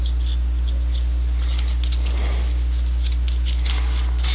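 Crinkling and rustling of a Topps trading-card pack wrapper being pulled open and the cards handled, a run of quick crackles, over a steady low hum.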